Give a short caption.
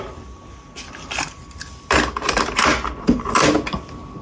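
Cassette deck of a Sanyo M-X650K boombox being loaded by hand, heard as a run of sharp plastic clicks and clacks.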